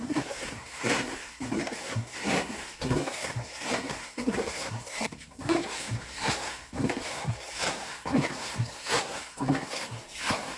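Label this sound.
water splashing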